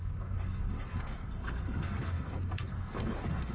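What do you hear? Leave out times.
Wind and sea around a boat at sea: a steady low hum under wind on the microphone and water moving against the hull, with scattered short knocks.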